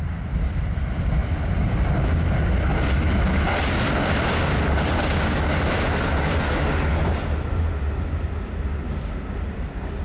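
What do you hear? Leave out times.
A diesel railcar passing.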